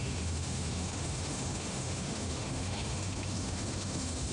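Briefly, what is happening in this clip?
Mirikali fish pieces, fried crisp, sizzling steadily in hot oil.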